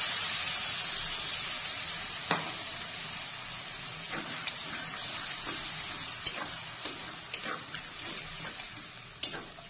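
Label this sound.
frying food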